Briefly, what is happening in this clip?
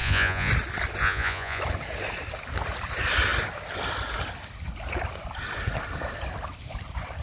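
Small waves lapping and washing over a pebble shoreline.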